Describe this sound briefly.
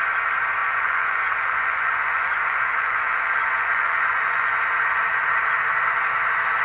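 HO-scale model train led by two diesel locomotives running on the layout: a steady rushing noise from the wheels on the track and the locomotive motors.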